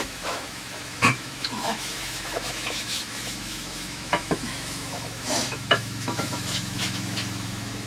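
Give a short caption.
Metal ladle stirring and scraping in a metal karahi over a wood fire, with several sharp clicks of metal on metal, mixed with the rustle of a plastic sack being handled.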